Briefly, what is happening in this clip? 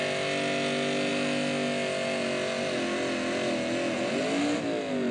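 Pro Stock mini truck, a Chevrolet S-10, pulling a weight sled, its engine at high revs under load.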